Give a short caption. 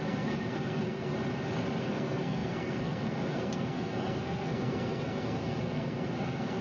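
John Deere 9600 combine running steadily while harvesting soybeans, heard as an even drone from inside the cab, with a few faint clicks.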